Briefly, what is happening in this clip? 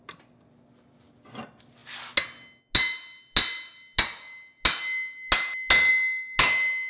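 Hammer striking a steel axle to drive it into a Toyota Supra rear differential.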